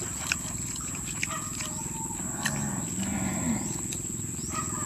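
Close-miked chewing of food with small wet mouth clicks, and a short hummed "mm" about halfway through, over a steady low drone.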